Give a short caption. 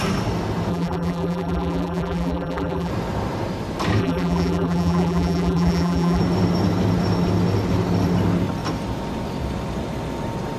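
Warner & Swasey 3A turret lathe's spindle drive running at speed.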